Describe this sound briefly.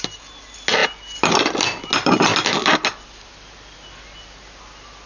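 Hand filing on the rusty steel of an old folding knife.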